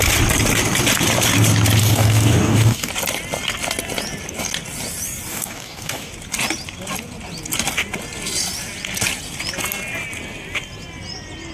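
A snakehead fish thrashing and splashing at the water's edge as it is dragged ashore, loud for about three seconds. Then scattered light taps and rustles as it flops on dry twigs and leaves, with faint bird chirps.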